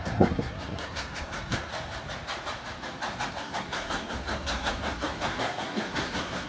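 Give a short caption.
Steam locomotive 3801, a NSW C38 class 4-6-2 Pacific, approaching and passing close by, its exhaust beating in a fast, even rhythm that grows steadily louder as it nears, with a hiss of steam.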